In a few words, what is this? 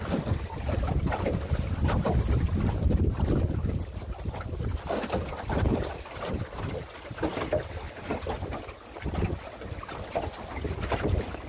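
wind noise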